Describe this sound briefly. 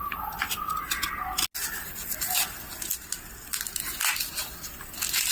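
Kitchen knife trimming cauliflower florets: a run of short, sharp cuts and snaps, with a faint wavering tone behind them.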